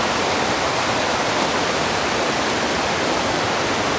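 Steady, even rushing of flowing water from a forest stream, with no breaks or changes.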